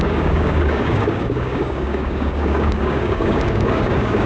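Small boat under way on a river: its outboard motor runs steadily under a dense rumble of wind buffeting the microphone, with wash from the water.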